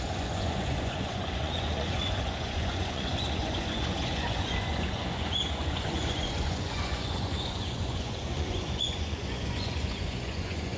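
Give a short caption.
Outdoor ambience of a steady low rumble and hiss, with small birds giving short high chirps now and then.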